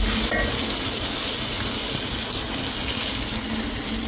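Hot sugar syrup ladled onto a just-cooked künefe in its metal plate, sizzling steadily and slowly fading. A single sharp clink comes about half a second in.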